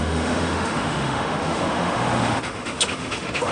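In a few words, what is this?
dog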